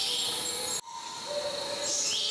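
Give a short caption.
Rainforest ambience: a steady high insect drone with repeated bird calls, short falling whistles and lower drawn-out notes.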